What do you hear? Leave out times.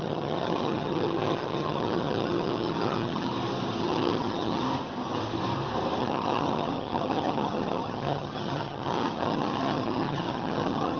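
Several minivan engines running and revving hard together, their pitch shifting up and down as the vans push and ram in the mud.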